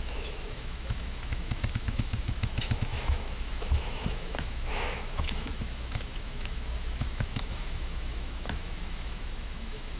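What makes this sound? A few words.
background noise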